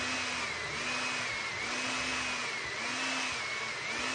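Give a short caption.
Countertop blender running at full speed on a thick load of frozen fruit, banana and milk.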